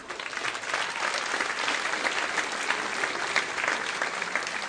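Theatre audience applauding, a dense patter of many hands clapping that starts suddenly, builds over about a second and then holds steady.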